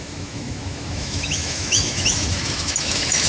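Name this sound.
dog splashing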